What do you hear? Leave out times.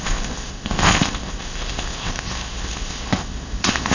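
Plastic and foil chocolate wrappers crinkling as a hand rummages through a cardboard box of wrapped bonbons, with short sharp rustles and snaps.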